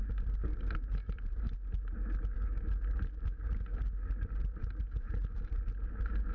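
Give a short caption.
Mountain bike rolling over a rough, overgrown dirt track: a steady low rumble with constant rattling and clicking as the bike and its mounted camera shake over the bumps, and grass brushing past.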